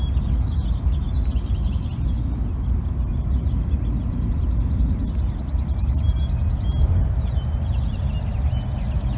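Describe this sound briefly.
Backyard birdsong.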